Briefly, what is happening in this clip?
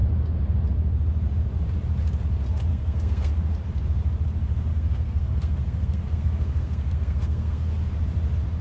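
Motorboat engine droning steadily while under way, with wind buffeting the microphone.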